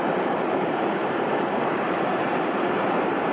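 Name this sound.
jet airliner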